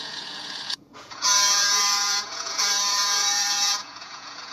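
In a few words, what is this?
horn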